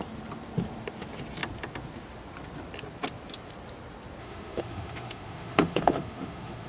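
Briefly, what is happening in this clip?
Water splashing and sloshing beside a kayak in a few loud bursts, over a steady high chirring of night insects.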